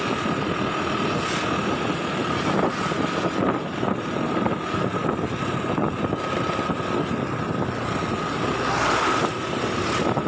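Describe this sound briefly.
Motor scooter being ridden along a road: engine running with a steady whine, under heavy wind buffeting on the microphone.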